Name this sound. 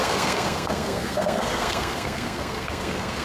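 water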